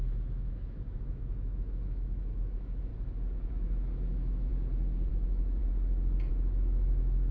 和一路131巷, Keelung City - At the pier
At the pier, Fishing, Old people